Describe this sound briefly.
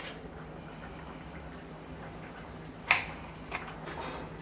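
Kitchen knife cutting a tomato on a wooden chopping board.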